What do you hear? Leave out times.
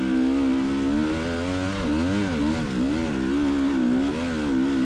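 Enduro dirt bike engine heard from on the bike, its revs rising and falling constantly with the throttle as it is ridden over a rough, rocky trail, with a few brief drops when the throttle is closed.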